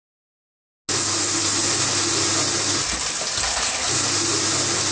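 Silence for about a second, then a spoon stirring and scraping food in a stainless-steel bowl, over a steady hiss like sizzling or running water.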